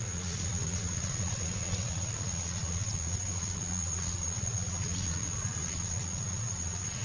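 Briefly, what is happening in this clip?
Steady high-pitched insect drone, one unbroken held tone, over a constant low rumble.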